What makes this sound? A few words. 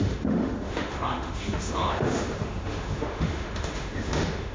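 display panel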